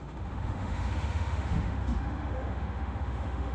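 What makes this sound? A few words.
fire engine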